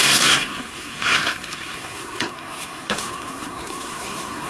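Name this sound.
plastic packet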